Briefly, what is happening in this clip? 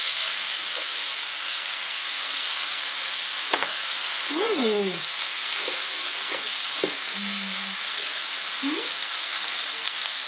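Steaks sizzling on a hot tabletop grill plate.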